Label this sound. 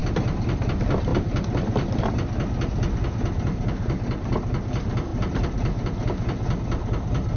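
boat engine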